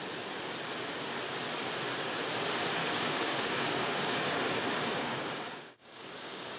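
Heavy downpour: a steady hiss of pouring rain that swells a little, cuts out for a moment about two-thirds of the way through, then resumes.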